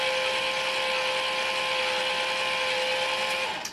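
Fifth-wheel trailer's powered front landing gear running with a steady whine as it lowers the front to level the trailer. The whine cuts off near the end.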